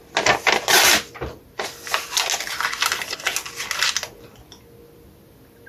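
Printed paper being bitten and torn with the teeth, a loud rip about a second in, then crackly crinkling of the paper being chewed that stops about four seconds in.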